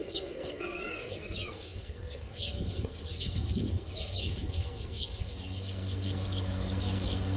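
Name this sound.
birds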